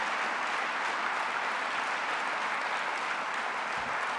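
Audience applauding, a steady dense clapping.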